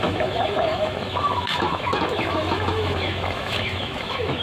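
Chickens clucking with many short high chirps in the background, and two sharp knocks about two seconds in.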